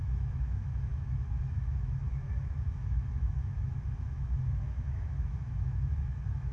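Steady low rumble and rush of water being pumped up the slope of an artificial sheet-wave surf machine.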